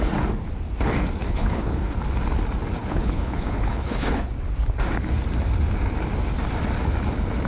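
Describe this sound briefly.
Wind buffeting the camera microphone over the rumble and rattle of a mountain bike's tyres rolling fast over a leaf-covered dirt trail, dropping away briefly a few times.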